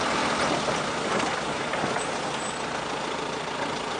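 Steady engine and road noise inside the cabin of a moving Toyota 4x4, with a couple of faint brief knocks.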